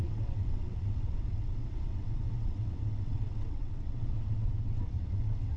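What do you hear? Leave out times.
A moving car's engine and tyre road noise heard from inside the cabin: a steady low rumble that holds an even level throughout.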